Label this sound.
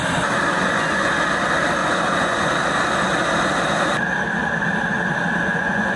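gas burner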